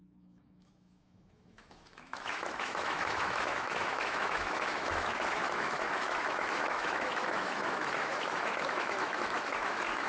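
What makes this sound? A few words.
audience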